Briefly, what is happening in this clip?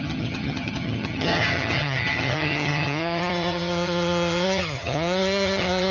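Stihl two-stroke chainsaw crosscutting the ends off an alder log: the engine holds high, steady revs in the cut, and the throttle is let off several times.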